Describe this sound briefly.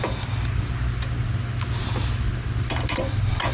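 Hand socket ratchet clicking in short runs of quick clicks, with pauses between, as a bolt on a Honda lawnmower engine is snugged down by hand.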